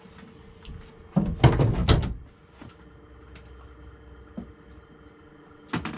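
Clunks and clatter of wood and hand tools being handled: a loud rattling clatter about one and a half seconds in, lasting about a second, and a short sharp knock about six seconds in.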